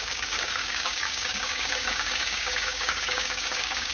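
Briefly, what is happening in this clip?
Chicken drumsticks frying in hot oil: a steady, dense sizzle full of fine crackles.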